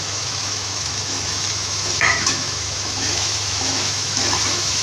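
Soaked soya chunks sizzling in hot oil in an aluminium kadai as they are stirred in with a slotted steel spoon. About two seconds in there is one sharp metal clank, then a lighter one.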